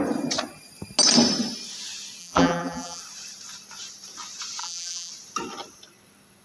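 Glassware handled on a laboratory bench: four sharp glass knocks and clinks, the loudest about one and two and a half seconds in, each ringing briefly.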